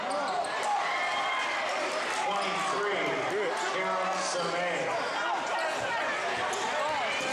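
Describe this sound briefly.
Basketball game in play in a gym: a basketball bouncing on the hardwood court, with many voices from the crowd and benches shouting and talking, echoing in the large hall. The level holds steady throughout.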